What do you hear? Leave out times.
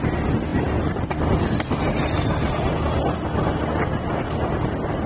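Wind rushing over the microphone of a moving vehicle, over a steady low rumble of road and engine noise.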